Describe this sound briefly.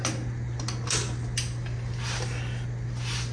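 Ratchet and socket clicking and hand tools clanking on metal as the hub assembly bolts are tightened on the truck's front steering knuckle, in scattered clicks and short clusters, over a steady low hum.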